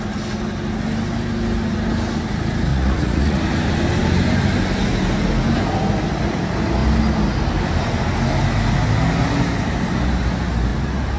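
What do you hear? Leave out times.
Road traffic on a city street.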